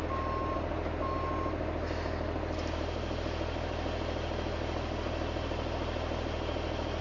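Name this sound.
truck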